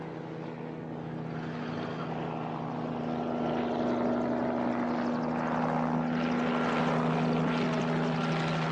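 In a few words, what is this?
engine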